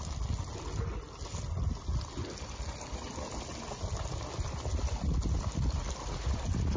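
Hot oil bubbling and sizzling as battered crappie deep-fries in the basket of an electric deep fryer, with a low rumble underneath and a few louder thumps near the end.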